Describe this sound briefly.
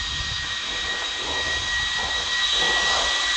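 Jet whine from an Airbus A330-300's Pratt & Whitney turbofans at taxi power: a steady high two-note whine over a jet hiss, growing louder as the airliner comes closer.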